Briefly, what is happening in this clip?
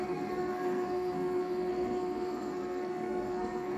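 Model electric locomotive running along a layout's track with a steady hum and whine over a running noise.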